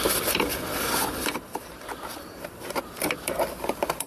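Hands handling rubber heater hoses and plastic hose couplers in a Mk1 Audi TT's engine bay: a rustling scrape, then a scatter of light clicks and knocks as the parts are pushed and shifted.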